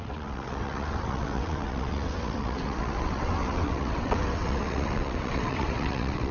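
City street traffic noise: a steady low rumble of passing road vehicles, with a single short click about four seconds in.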